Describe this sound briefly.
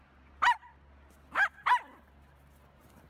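Small dogs barking in play-fighting.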